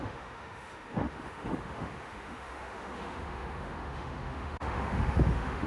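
Road traffic passing, a steady low rumble with wind buffeting the microphone. The sound breaks off abruptly about four and a half seconds in and comes back louder.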